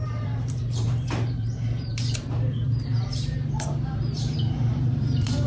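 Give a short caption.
Light clicks of small plastic LEGO bricks being handled and pressed together, with faint chirping of small birds and a low steady hum in the background.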